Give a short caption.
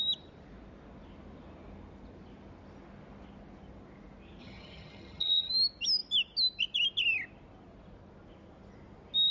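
Oriental magpie-robin singing: about six short phrases of quick, high whistled notes, many sweeping downward.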